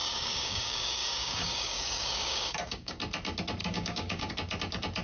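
Aerosol contact cleaner hissing steadily through its straw into the speaker B selector push switch of a Sony STR-D311 receiver, a switch that is dirty and not working. The spray cuts off about two and a half seconds in, and rapid, even clicking follows as the switch button is pressed over and over to work the cleaner in.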